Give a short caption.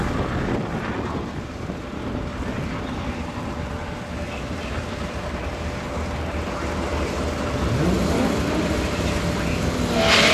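A Ford Lightning pickup and a Nissan Maxima's V6 idle at the line.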